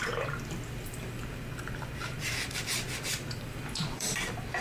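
A watercolour brush being swished in a jar of water, soft splashy rustles, with one sharp knock near the end.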